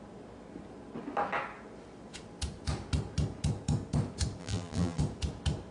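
Stone pestle pounding shallots, garlic and cumin seeds in a heavy stone mortar: after a brief knock about one and a half seconds in, a steady run of dull strikes starts a little before halfway, about four a second.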